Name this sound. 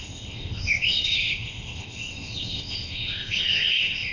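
birds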